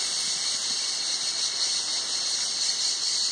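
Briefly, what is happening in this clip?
A chorus of cicadas singing.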